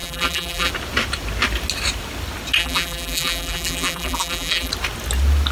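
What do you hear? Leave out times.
Close-up chewing of a mouthful of glass-noodle salad, with soft, irregular wet mouth clicks and smacks.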